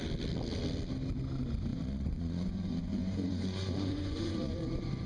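Polaris RZR side-by-side engine running hard, its pitch rising and falling as the throttle comes on and off.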